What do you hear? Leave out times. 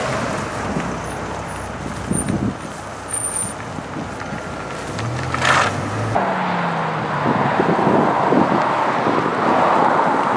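A Dodge Viper's V10 engine runs as the car drives past and away.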